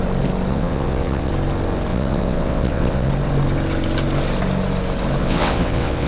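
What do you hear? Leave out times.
Boat engine running steadily at trolling speed, a low even hum.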